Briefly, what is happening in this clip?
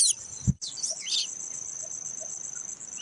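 A steady high insect trill runs throughout.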